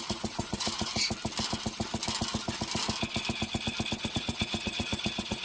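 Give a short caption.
1926 Wade drag saw running unloaded.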